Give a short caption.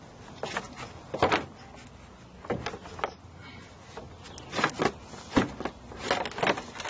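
Plastic radiator fan shroud being worked into place against the radiator: irregular knocks and scrapes of hard plastic on plastic and metal.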